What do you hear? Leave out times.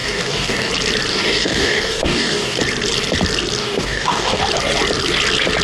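Water running steadily from a bathroom sink tap, with light clicks and knocks of a toothbrush and toiletries being handled at the sink.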